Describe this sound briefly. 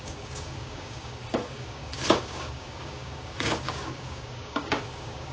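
A serrated kitchen knife chopping yellow onion halves on a cutting board: about six short knocks at uneven intervals as the blade hits the board.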